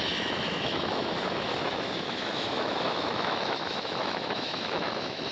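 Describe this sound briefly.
Boeing 777-200ER's jet engines running at taxi power as the airliner taxis past: a loud, steady rush with a thin high whine.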